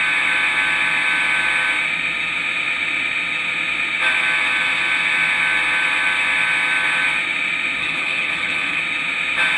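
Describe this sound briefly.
Digitrax sound decoder in an HO-scale Athearn SD40-2, playing an EMD SD45 sound file through its small speaker. The diesel prime mover idles steadily throughout.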